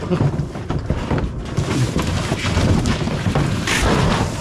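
Cardboard box scraping and rustling, with knocks and thumps from the folded cordless lawn mower being lifted out of it. The loudest burst of scraping comes about four seconds in, as the box is pulled clear of the mower.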